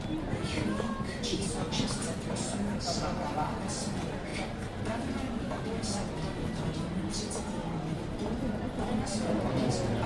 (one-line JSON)
{"date": "2011-07-11 21:11:00", "description": "Hlavni nadrazi, Prague, interior noises", "latitude": "50.08", "longitude": "14.43", "altitude": "210", "timezone": "Europe/Prague"}